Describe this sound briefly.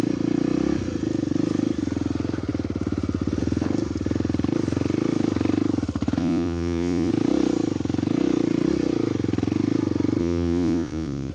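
Honda Tornado 250 single-cylinder four-stroke dirt bike.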